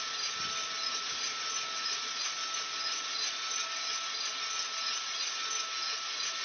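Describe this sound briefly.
Cormorant CR600 gas coffee roaster running mid-roast in the drying phase: coffee beans tumbling and rustling in the rotating drum over the steady rush of the exhaust fan and gas burner, with a faint steady high whine.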